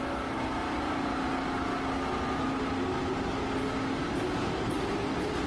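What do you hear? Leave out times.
Electric metro train pulling out of a station: the traction motors whine, rising slowly in pitch as it gathers speed.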